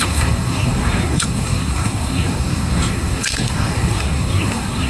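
Close mouth sounds of a person eating a mango: a few sharp wet smacks and sucking clicks, the loudest about one and a half seconds in, over a steady low rumble with faint bird chirps.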